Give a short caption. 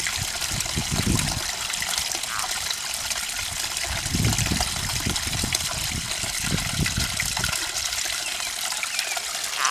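Steady outdoor hiss like trickling water.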